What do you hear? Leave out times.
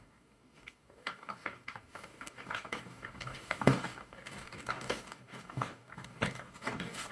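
Chihuahua-mix puppies play-wrestling on blankets and puppy pads in a plastic kiddie pool: scattered rustling and scratching of paws and bodies.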